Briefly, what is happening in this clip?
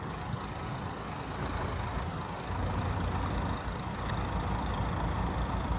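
Heavy lorry's diesel engine running steadily.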